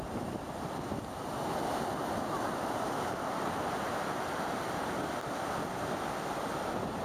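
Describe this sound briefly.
Ocean surf breaking on a beach, mixed with wind buffeting the microphone: a loud, steady rushing.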